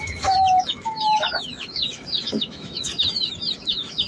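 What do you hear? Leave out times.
Aviary birds calling: a dense, steady stream of quick, high, downward chirps.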